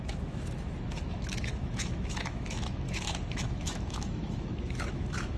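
Golden retriever puppy crunching and chewing pieces of raw vegetable, a quick, irregular run of crisp crunches.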